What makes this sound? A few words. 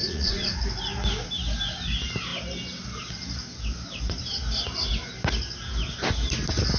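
rooster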